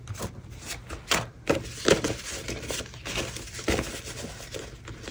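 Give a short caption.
Paper banknotes rustling faintly as a stack of bills is handled and counted by hand, in short irregular flicks and crinkles.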